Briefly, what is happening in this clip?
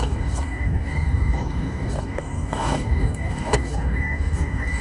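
Traxxas TRX-4M 1/18-scale RC crawler climbing over rocks: a thin, steady whine from its small electric motor and gears comes and goes as it drives, with scattered clicks and knocks of tyres and chassis on stone.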